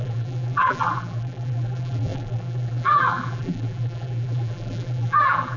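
A bird calling three times: short harsh calls about two seconds apart, over a faint steady low hum.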